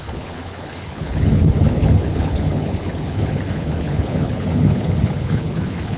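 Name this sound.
rumble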